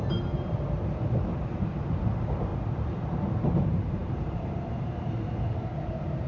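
Steady low rumble and hum inside a Tokaido Shinkansen passenger car.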